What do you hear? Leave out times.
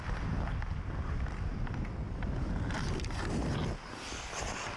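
Hockey skate blades striding and scraping on the ice, heard close up with wind rumbling over the microphone as the skater moves.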